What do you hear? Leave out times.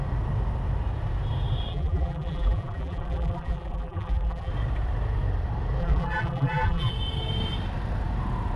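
City road traffic heard from a moving motorbike: a steady low rumble of engines and road noise.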